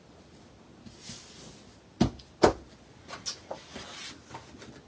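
Hands handling card stock and craft supplies on a work table: paper rustling and light clicks, with two sharp knocks close together a little over two seconds in.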